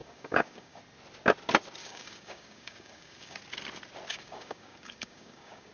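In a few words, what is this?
objects handled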